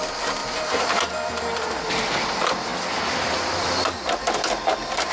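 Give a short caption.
Scattered clicks and light knocks of a hex-key driver and hard plastic parts being handled as a top-case mounting plate is fitted to a scooter's rear rack.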